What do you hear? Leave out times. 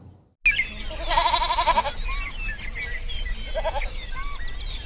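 Animal calls in two runs.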